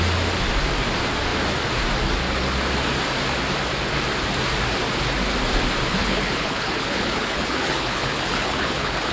erkrath, neandertal, talstr, düssel unter brücke
lebhafter, eingegrenzter düsselfluss unter betonstrassenbrücke
soundmap nrw:
social ambiences/ listen to the people - in & outdoor nearfield recordings
neanderthal, talstrasse, brücke